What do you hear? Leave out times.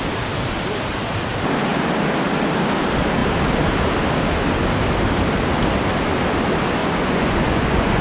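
Whitewater rapids rushing loudly and steadily around an inflatable kayak.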